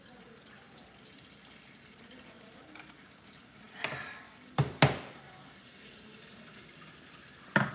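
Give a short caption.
Kitchen tap running faintly into a pot in a steel sink.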